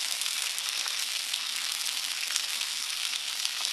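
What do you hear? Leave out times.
Chicken pieces frying in hot oil in a clay pan.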